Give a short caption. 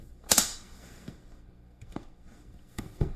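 Opening and handling a box of trading cards.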